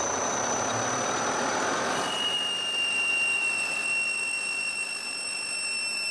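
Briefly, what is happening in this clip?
Metal lathe running while turning down a steel shaft.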